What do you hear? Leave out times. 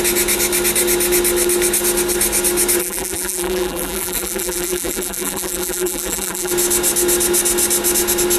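Fine-grit abrasive paper rubbing in rapid short strokes on a clarinet's thumb rest, sanding it down flush with the wood.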